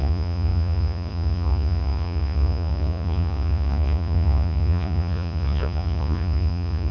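Low, steady engine hum with a slight flutter, under a thin steady high-pitched whine and a few faint scattered ticks.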